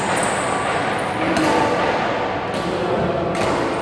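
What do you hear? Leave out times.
Badminton rackets hitting the shuttlecock.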